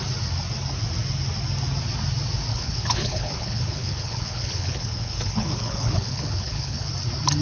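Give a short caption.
Steady high-pitched buzzing of an insect chorus over a low rumble.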